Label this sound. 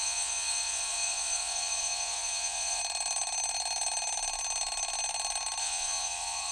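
alarm clock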